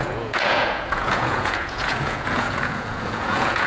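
Skateboard wheels rolling over rough street asphalt, with a sudden loud hit of the board about half a second in and another near the end.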